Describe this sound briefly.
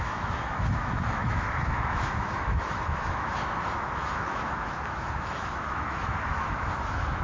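Outdoor ambience with a steady hiss and irregular low thumps on the microphone of a handheld camera being carried on foot.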